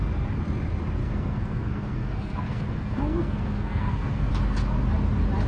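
Street traffic noise with a steady low hum underneath, a brief faint voice about two and a half seconds in, and a few faint clicks near the end.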